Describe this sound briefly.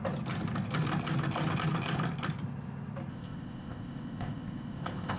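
Sewing machine stitching through two layers of leather, running in four bursts of rapid, even stitches with short pauses between them.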